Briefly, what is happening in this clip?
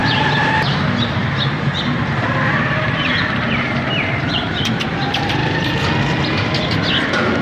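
Small birds chirping and twittering, many short calls throughout.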